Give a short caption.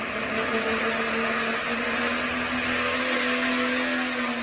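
Pickup truck engine revving hard while pulling a weight-transfer sled.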